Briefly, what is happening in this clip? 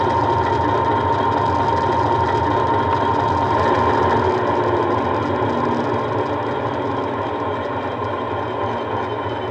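Sound-equipped Hornby Class 50 model diesel locomotive, its SWD sound decoder playing the Class 50's diesel engine through an EM2 speaker as the model runs under power.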